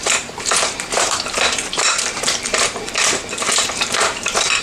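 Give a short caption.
Sauced chicken wings being tossed in a glass mixing bowl.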